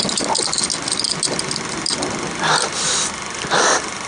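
Fast, light clicking and rattling for about the first second and a half, then a man's two short, strained breaths, about a second apart, as he lies in pain.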